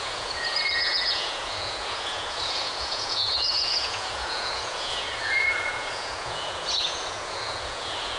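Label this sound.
bird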